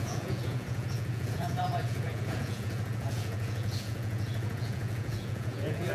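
A small engine idling steadily, a low even drone with voices talking faintly over it.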